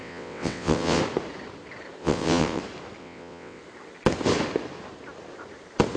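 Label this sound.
fireworks cake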